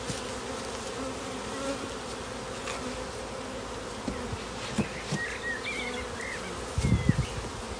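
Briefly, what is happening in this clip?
Honeybees from an open hive humming steadily.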